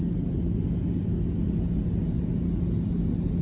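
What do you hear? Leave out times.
Cabin noise of a Boeing 737-800 on approach, heard inside the cabin: the CFM56-7B turbofans and rushing air make a steady rumble with a constant low hum.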